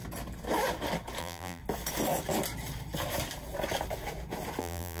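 Zipper of a Fjällräven Kånken backpack's main compartment being pulled open in a few short strokes, with the bag's fabric rustling as it is handled.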